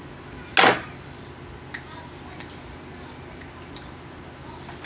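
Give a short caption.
Cooked crab shells cracking and snapping as they are broken open by hand and mouth for eating, a handful of sharp cracks spread out.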